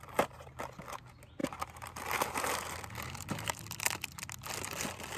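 Plastic food packaging crinkling and rustling as it is handled, with many sharp crackles and a denser stretch of crinkling in the middle.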